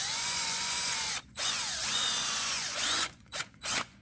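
DeWalt drill boring out glued-in plastic rivets, its motor whine rising and falling with the trigger. It runs in two long stretches with a short pause between, then gives two short bursts near the end.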